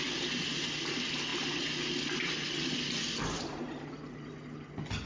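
Kitchen faucet running water as a cucumber is rinsed under it. The water stops about two-thirds of the way in, followed by a couple of light knocks.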